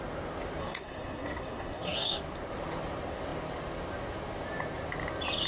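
A screwdriver prying open the snap-latched plastic case of a small 12 V battery charger: one sharp click about a second in, with brief plastic scraping around two seconds in and again near the end, over a steady low hiss.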